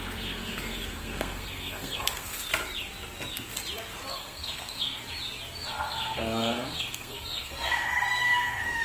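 Chickens in the background: a steady run of short, high, descending peeps, about four a second, with a brief rising call about six and a half seconds in and a long, held rooster crow near the end. Plastic packaging crinkles now and then.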